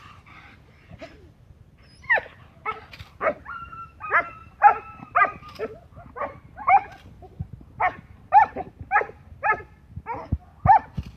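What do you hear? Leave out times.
German Shepherd on a leash barking at a decoy in protection training.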